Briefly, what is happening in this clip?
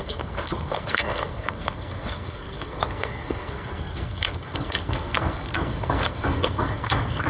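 Close-miked eating: chewing fried fish and rice, with frequent sharp crunches and wet mouth clicks, over a steady low hum.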